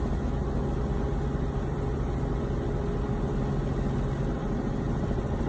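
Steady drone of a Robinson helicopter's engine and rotor in level flight, heard from inside the cockpit.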